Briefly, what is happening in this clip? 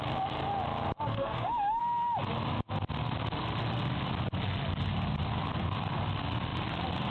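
Demolition derby cars running and revving in a mud arena, with occasional sharp knocks, under loud, steady spectator voices.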